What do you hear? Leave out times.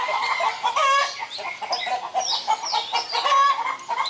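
Many caged birds calling together: short high chirps over a dense, rapid chatter of calls.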